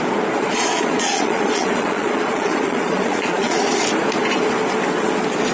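Rubber V-belt being worked by hand onto a wet grinder's pulleys, the motor off: a few short rubbing scrapes of belt on pulley and frame over a steady low hiss. The new belt is too tight to seat.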